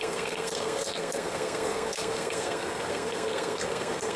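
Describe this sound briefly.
Mother cat licking and grooming her kittens while they suckle: soft wet clicks and smacks over a steady low hum.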